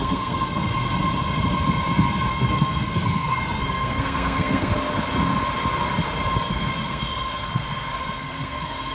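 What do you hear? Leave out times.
MBTA Red Line subway train running on its rails with a steady rumble.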